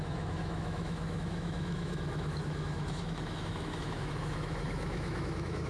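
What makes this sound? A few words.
armored vehicle engine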